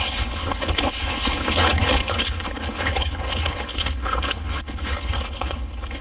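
Fabric boot gaiter being handled and fitted over a leather hiking boot: rustling cloth and a run of small irregular clicks as its strap and buckle are worked around the boot.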